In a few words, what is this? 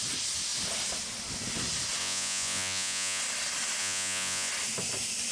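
steam locomotive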